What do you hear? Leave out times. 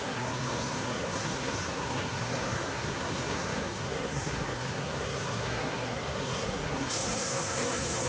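Steady din of a woodworking production line, with a CNC jigsaw, sanding machines and conveyors running.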